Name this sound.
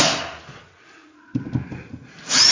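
cordless drill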